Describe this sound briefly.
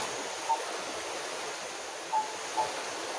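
Steady rushing of a large river flowing past.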